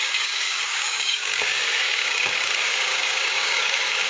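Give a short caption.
Bosch handheld circular saw, mounted blade-up in a homemade saw table, running and cutting through a hard log that is turned against the blade. The blade noise is loud and steady, with a few brief dips, and in the last part a steady low hum joins in.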